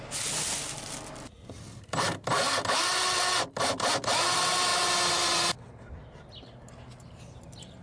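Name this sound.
drill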